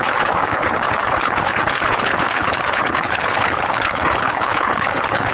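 Steady rush of wind and road noise with a motorcycle running at cruising speed, heard from on the moving bike.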